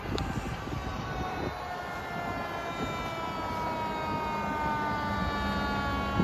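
Fire engine's Federal Q2B mechanical siren winding down, its pitch falling slowly and steadily, over traffic noise. A low steady drone joins about four and a half seconds in.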